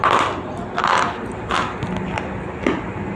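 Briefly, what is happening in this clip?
Crunching of ice being bitten and chewed close to the microphone.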